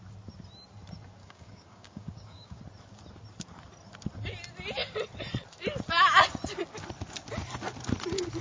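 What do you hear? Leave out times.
Hoofbeats of a ridden American Quarter Horse mare moving at speed over the soft dirt of a riding arena, with voices calling out now and then.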